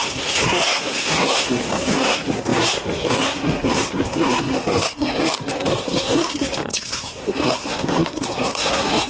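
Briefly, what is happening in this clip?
Close-miked chewing of mouthfuls of soft, powdery freezer frost ice: a dense run of quick, crunchy, squeaky bites.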